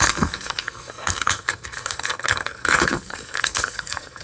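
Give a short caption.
Irregular clicking and tapping of fingernails on a plastic Mini Brands surprise capsule, with light crinkling as its printed wrapping is peeled back.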